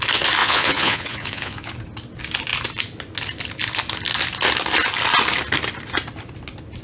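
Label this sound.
foil wrapper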